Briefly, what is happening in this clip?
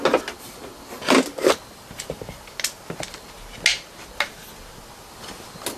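Stand feet of a Samsung 50-inch TV being fitted into their slots on its back panel.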